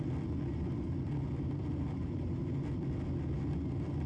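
Boeing 777-300's jet engines and rushing airflow heard inside the passenger cabin in flight: a steady, loud, deep rumble that does not change.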